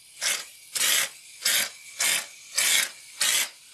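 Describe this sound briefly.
Aerosol shaving cream can spraying foam into a metal baking dish.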